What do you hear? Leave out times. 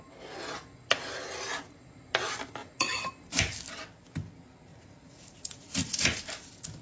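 Kitchen knife cutting tomato and red onion on a plastic chopping board: a series of sharp, irregular knocks of the blade hitting the board, mixed with scraping and rubbing sounds.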